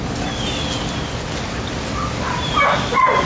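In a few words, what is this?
bird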